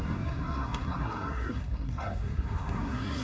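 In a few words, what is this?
cattle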